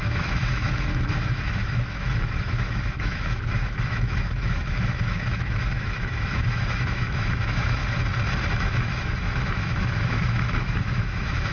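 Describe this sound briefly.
Motorcycle riding at a steady road speed: a constant low engine drone under steady wind rush, heard from on the bike behind its windshield.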